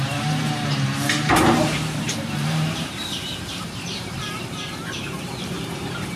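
Chickens clucking and calling in the background, with one sharp knock about one and a half seconds in.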